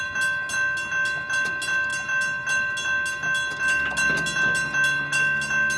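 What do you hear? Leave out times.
Railroad crossing bell ringing in steady, evenly repeated strokes.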